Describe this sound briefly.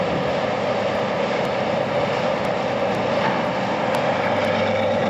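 Diesel engine sound for a scale model Monighan 10W dragline: a steady, loud engine drone whose note changes a few times as the machine works.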